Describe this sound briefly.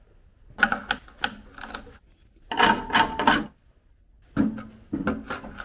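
A screwdriver rapidly tapping and scraping against rusted sheet-steel bulkhead panels, in three bursts of clattering clicks. The poking is checking how far the rust has eaten through the metal.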